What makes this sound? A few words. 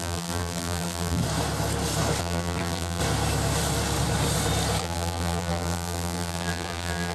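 combine harvester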